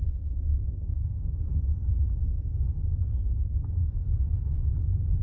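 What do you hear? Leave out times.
Steady low road rumble heard from inside a moving car, its tyres running over an old brick road, with faint scattered clicks and rattles.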